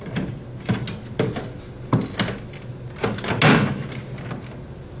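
A microwave's vent grille being pressed onto the cabinet and snapped into place: a series of faint clicks and light taps, with one sharper snap about three and a half seconds in.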